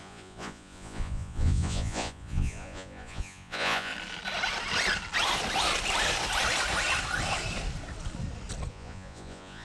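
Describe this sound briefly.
Electric RC short-course truck with a Max 8 brushless ESC and motor combo being driven over dirt and grass.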